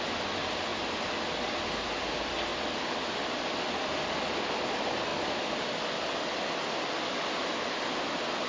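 Steady, even hiss with a faint hum underneath; no barks or yelps.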